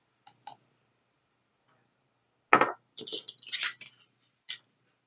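A few faint clicks from handling a small glass nail polish bottle, then one sharp knock as the bottle is set down on a hard stone countertop. After the knock comes about a second of scraping and rustling as the cardboard card of bobby pins is handled, and one more click near the end.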